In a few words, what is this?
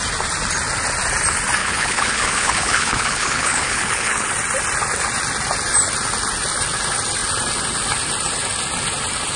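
water pipe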